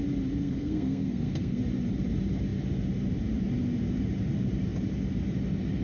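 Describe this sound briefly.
Steady low rumble of an airliner's jet engines and rushing air heard from inside the cabin in flight, with a constant hum and a few faint clicks.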